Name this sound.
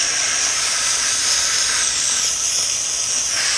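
dry ice blaster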